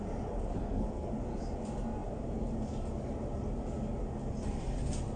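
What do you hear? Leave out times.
Interior of an Alexander Dennis Enviro500 MMC 12.8 m Euro 6 double-decker bus under way: a steady low drone of engine and road noise, with a few brief rattles and clicks.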